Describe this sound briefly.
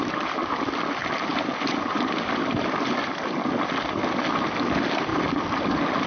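Hot spring water boiling and splashing in a steaming pool, with wind gusting on the microphone.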